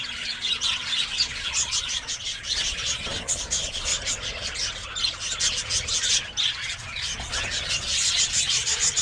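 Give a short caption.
A flock of budgerigars chattering: many rapid, overlapping chirps and squawks that keep up without a break.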